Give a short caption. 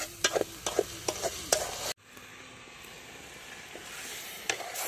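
Spice paste sizzling in a metal pan over a wood fire while a metal spatula stirs and scrapes it, with many short scraping clicks.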